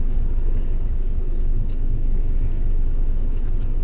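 Boat engine running with a steady low rumble, with a couple of faint clicks from the fish being handled on the gunwale.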